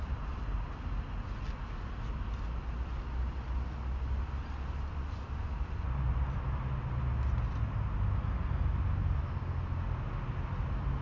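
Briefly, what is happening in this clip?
Steady rumble of road traffic circling close by, swelling and easing as vehicles pass, with a few faint rustles and clicks of plastic being handled.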